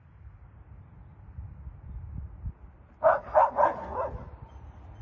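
Small dogs barking: a quick burst of about four sharp barks a little over halfway in.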